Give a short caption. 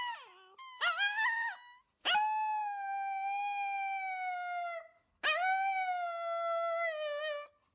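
Rubber squeaky football squeezed, drawn-out squeaks, with a husky puppy howling along.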